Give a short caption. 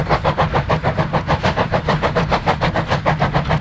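Steam locomotive exhaust beating in a fast, even rhythm.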